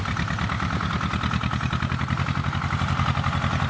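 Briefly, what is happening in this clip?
Tractor engine running steadily as it pulls a heavy bundle of cut branches across a field.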